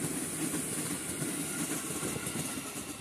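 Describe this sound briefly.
Ex-JR 205 series electric commuter train passing close by: wheels rumbling and clattering over the rails, with a steady whine above.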